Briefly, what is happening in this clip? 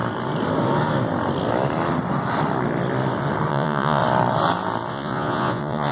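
Several motocross dirt bikes racing round a dirt track, their engines revving up and down with many overlapping, rising and falling notes.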